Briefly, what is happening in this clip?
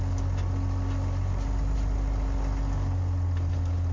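Inside the cabin of a Scania OmniLink CL94UB city bus under way: its diesel engine drones low, the pitch stepping up and down several times as the bus speeds up and slows. A steady hum runs underneath, with scattered clicks and rattles from the body.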